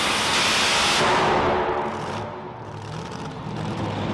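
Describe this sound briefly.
Super modified two-wheel-drive pulling truck's engine revving up.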